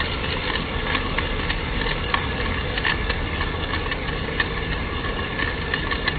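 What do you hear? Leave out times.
Two stacked fidget spinners spinning in opposite directions on their ball bearings: a faint, steady whir with scattered light ticks.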